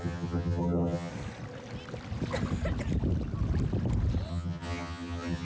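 Gusty wind rumbling on the microphone and water sloshing around a person wading in a lake, surging about a second in and again in the middle, with faint voices.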